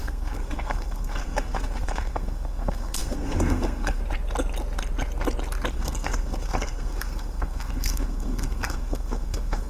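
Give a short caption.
Close-up chewing of chewy wheat-flour tteokbokki rice cakes in sauce: steady wet mouth sounds and small clicks.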